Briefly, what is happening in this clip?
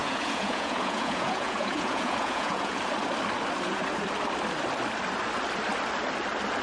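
Shallow stream water rushing steadily, with splashing from legs wading through it.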